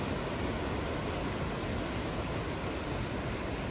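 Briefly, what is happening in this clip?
Victoria Falls, a huge waterfall, making a steady, unbroken rushing noise of falling water.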